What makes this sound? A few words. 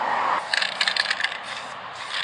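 spray can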